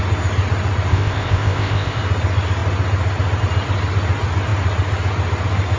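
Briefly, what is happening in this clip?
Forest ambience: a steady low rumble under an even hiss of wind-blown foliage.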